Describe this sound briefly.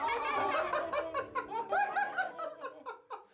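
Several people laughing together in puppet-character voices: a steady run of short, pitched 'ha-ha' bursts.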